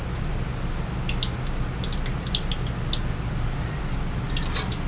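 Biscuit-dough donuts deep-frying in hot oil in a steel wok: a steady sizzle with many small, sharp crackling pops, over a steady low hum.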